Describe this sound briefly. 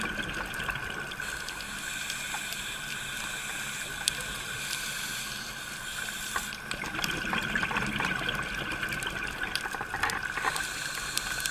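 Underwater sound heard through a camera housing on a scuba dive.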